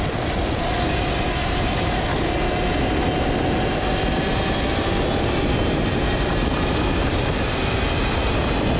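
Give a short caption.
Talaria Sting R electric dirt bike under way: the electric motor's whine, a single steady tone drifting slowly up and down in pitch with speed, over constant wind rush and road noise on the microphone.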